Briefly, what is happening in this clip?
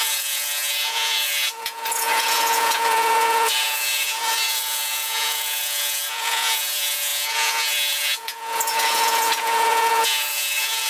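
Benchtop jointer running, its cutterhead shaving the edges of pine boards fed across it pass after pass: a steady motor whine with the rasp of cutting wood, and short dips between boards.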